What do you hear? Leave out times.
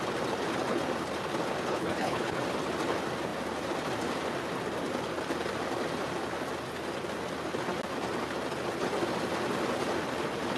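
Steady rain falling on a car, heard from inside the cabin as an even rushing hiss.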